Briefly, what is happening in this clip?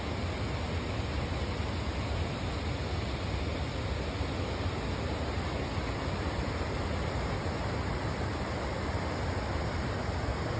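River water pouring over a stepped weir: a steady, even rush of falling water.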